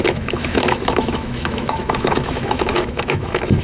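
Palm ratchet clicking and tapping in irregular spurts as it drives a screw into an RV toilet's water valve.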